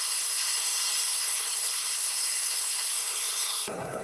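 Vertical milling machine running, a small end mill routing a slot into a desert ironwood handle block: a steady dense hiss with a fixed high whine. It stops abruptly near the end.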